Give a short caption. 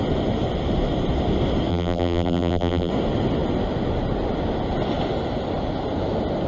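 Ocean surf washing against and over a rock ledge: a steady rush of water with gentle swells, with wind rumbling on the microphone.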